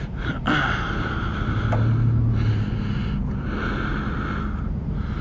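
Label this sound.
breathing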